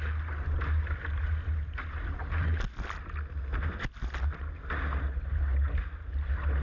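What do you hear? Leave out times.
Wind buffeting the microphone of a camera mounted on a Dart catamaran's hull, over the rush and splash of water along the hulls as the boat sails fast.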